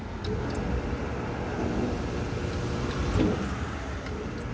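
Gate barrier operator's electric motor and gearbox running steadily, turning the output shaft and its limit-switch cam, with a few light ticks.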